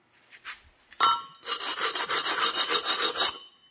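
A bent metal tube rubbed rapidly back and forth against a concrete floor, a quick run of rasping strokes, about five or six a second, lasting a little over two seconds. It scuffs a marking line along the middle of the bend, the guide for cutting the bend in half lengthwise.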